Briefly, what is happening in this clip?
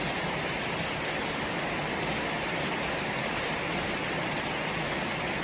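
Steady rain falling on wet ground, puddles and garden foliage: an even hiss that does not let up.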